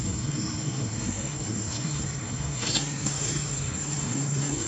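A motor engine running steadily with a low hum, and a few faint clicks about three seconds in.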